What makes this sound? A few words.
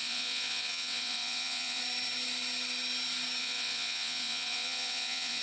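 CNC router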